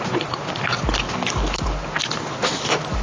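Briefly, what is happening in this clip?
Close-miked eating sounds: biting into a chocolate-coated ice cream bar, the hard chocolate shell crackling, with wet chewing and mouth clicks.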